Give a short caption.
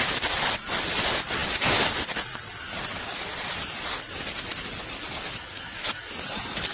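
Turning tool cutting a spinning persimmon-wood handle on a wood lathe: a steady hiss of wood being cut away as shavings, with small ticks.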